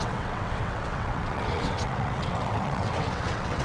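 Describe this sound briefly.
Steady outdoor background noise, a low rumble with a hiss over it, broken by scattered light clicks and rustles.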